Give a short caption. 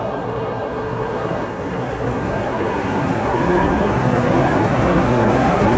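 Steady engine-like drone with a hiss over it, from a running generator.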